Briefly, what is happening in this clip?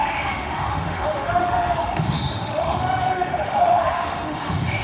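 Crowd in an echoing school gym talking and calling out during a basketball game, with the basketball bouncing on the hardwood court.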